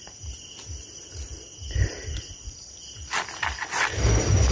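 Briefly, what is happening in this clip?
Steady high trill of night insects, with crackly rustling of a net bag and brief clicks.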